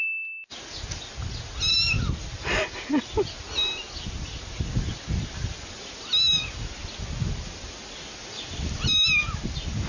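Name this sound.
cat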